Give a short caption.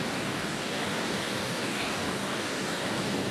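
River water spilling over a low weir and churning in the foaming water below it: a steady, even rush.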